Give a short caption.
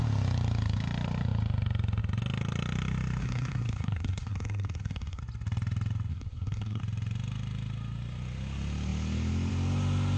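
Utility quad bike (ATV) engine running, revving up and falling back in several surges as it drives over grass.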